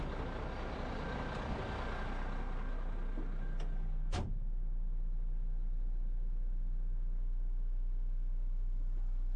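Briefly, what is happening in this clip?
Mack Granite truck's diesel engine idling steadily.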